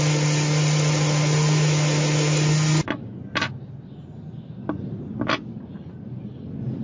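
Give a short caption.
Bench belt grinder running.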